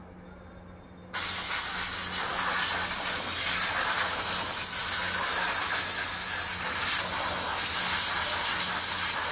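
Loud, steady hiss of a pressurised air or spray jet worked close to the Meteor 350. It cuts in suddenly about one and a half seconds in and runs without a break.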